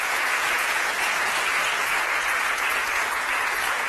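An audience applauding: many hands clapping in a steady, even spread.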